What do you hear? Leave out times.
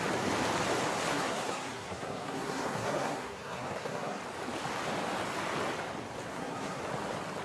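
Surf washing in.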